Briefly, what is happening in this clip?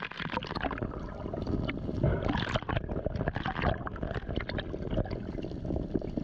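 Water sloshing and gurgling around an underwater camera held just below the sea surface: a loud, uneven rush with many splashy bursts.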